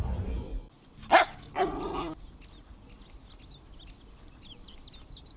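A dog barks once about a second in, with a second shorter call just after, following a second of low rumbling noise. A run of short, high chirps follows until the end.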